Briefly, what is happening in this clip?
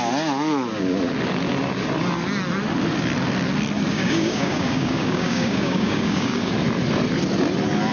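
Several motocross dirt bikes racing on a dirt track, engines revving up and down as the riders work the throttle.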